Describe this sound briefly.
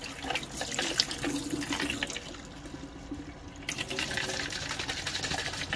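Kitchen faucet running into a stainless steel sink while hummingbird feeder parts are rinsed under the stream, the splashing swelling and dropping as the parts and hands move in and out of the water.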